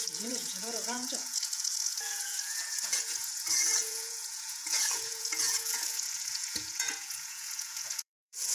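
Sliced onions sizzling in hot ghee in an aluminium pot, a steel ladle stirring and scraping through them; the onions are beginning to brown. The sound cuts out for a moment near the end.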